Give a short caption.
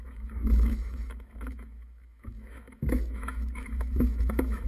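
Continuous rumble and rattle of a camera travelling along a dirt forest trail, with a steady low hum and scattered clicks and knocks.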